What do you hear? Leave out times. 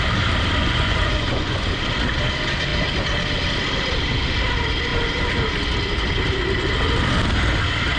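21-horsepower riding-mower-type engine powering a motorized couch, running steadily under load as the couch is driven, heard from right beside the engine.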